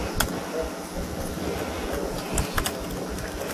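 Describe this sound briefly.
Typing on a laptop keyboard: irregular key clicks as a command is typed, over a steady low hum.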